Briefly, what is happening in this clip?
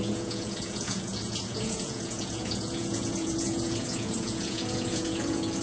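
Running water from a shower stream splashing onto a turtle's shell and a tiled floor: a steady hiss of spray.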